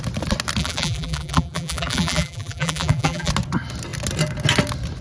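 Wood fire crackling inside a tent stove: irregular sharp snaps at uneven intervals, a few louder than the rest.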